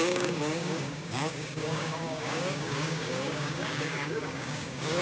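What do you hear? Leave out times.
Several motocross dirt bikes racing around a dirt track, their engines revving up and falling off again and again as riders accelerate, shift and jump, with several bikes heard at once.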